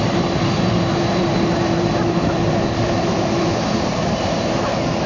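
Boeing 747 jet engines running at high power on the runway, as for takeoff: a steady, loud rush of noise with a steady hum and a high whine.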